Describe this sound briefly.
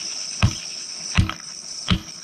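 Hatchet blows splitting short lengths of firewood, a dozen or so sharp knocks at uneven intervals, over a steady high chirring of insects.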